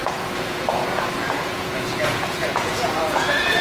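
Horse cantering on soft arena dirt, its hoofbeats thudding about every half-second to second. Near the end a high, steady tone comes in and holds.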